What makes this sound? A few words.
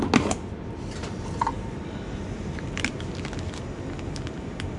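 coffee machine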